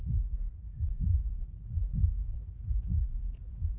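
Heavily bass-boosted deep bass pulses repeating about twice a second in a heartbeat-like rhythm, the opening of a hip-hop track.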